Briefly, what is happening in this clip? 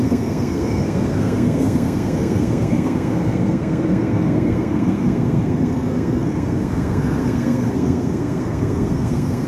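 London Underground 1973 Stock Piccadilly line train running into the platform and slowing to a stop.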